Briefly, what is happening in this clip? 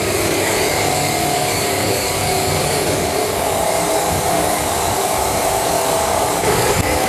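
Abrasive cut-off (chop) saw grinding through a steel tube.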